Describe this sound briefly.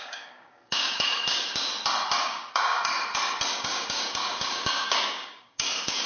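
Hand hammer striking a 16-gauge cold-rolled steel fender panel over a shot bag, roughing in the fender shape.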